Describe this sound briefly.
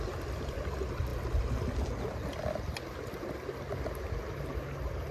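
Shallow river water running over stones, a steady rushing trickle, with a few small sharp clicks scattered through it.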